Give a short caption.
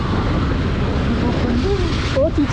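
Wind buffeting the microphone.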